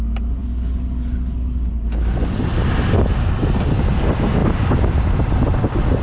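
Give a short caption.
Pickup truck towing a livestock trailer.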